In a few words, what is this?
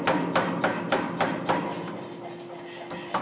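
power hammer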